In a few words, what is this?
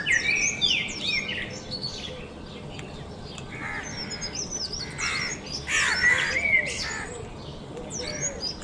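crow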